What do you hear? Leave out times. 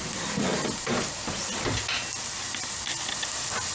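Diced onions and green bell peppers sizzling in vegetable oil in a pot, a steady hiss with scattered pops and crackles.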